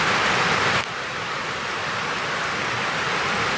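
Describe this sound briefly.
Steady rushing of running water with no breaks or rhythm.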